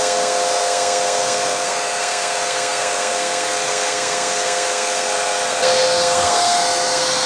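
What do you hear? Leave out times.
A JPT S2 compact electric pressure washer running steadily. Its small motor-pump gives a steady whine under the hiss of the wide water spray from the gun on a car.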